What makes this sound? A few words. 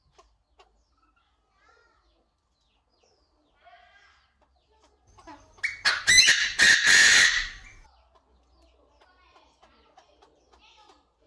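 francolin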